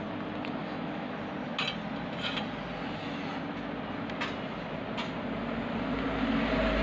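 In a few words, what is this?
background noise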